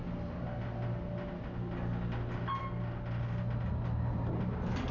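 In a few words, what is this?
elevator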